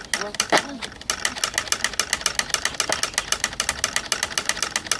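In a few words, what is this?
rotary switch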